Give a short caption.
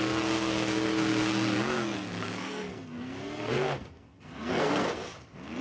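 Formula Offroad 4x4 buggy engines revving hard over and over under load on a steep dirt hill climb, the pitch swinging up and down with the throttle.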